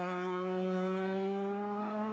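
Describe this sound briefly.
Peugeot 106 rally car's engine held at high revs under full throttle.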